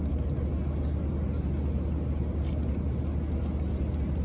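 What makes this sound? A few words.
airliner cabin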